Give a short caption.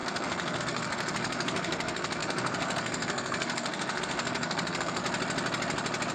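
A boat's engine running steadily at constant speed with a loud, fast, even beat.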